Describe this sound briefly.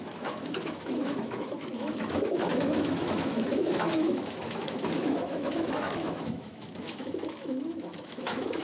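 A flock of Vienna High Flyer pigeons cooing continuously, many low coos overlapping, with frequent short clicks and wing flutters from the birds moving on the wooden landing board.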